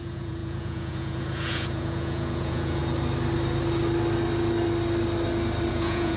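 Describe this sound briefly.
Freight train passing.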